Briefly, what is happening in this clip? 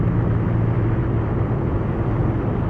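Yamaha WaveRunner VX Deluxe personal watercraft engine running steadily under way, its pitch shifting a few times as the throttle changes, over the rush of water.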